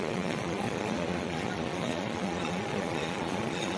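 Stationary electric locomotive with its pantograph raised, running with a steady, even whir.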